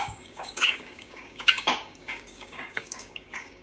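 Close-up eating sounds: mouth smacks and chewing while meat is pulled off a bone by hand, a handful of short, separate smacks spread over a few seconds.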